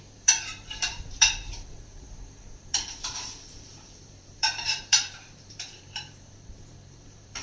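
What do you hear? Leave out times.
A metal spoon clinks and scrapes against a glass bowl of grated-potato batter in several short bursts of clatter.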